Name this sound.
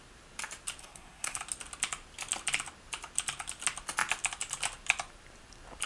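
keyboard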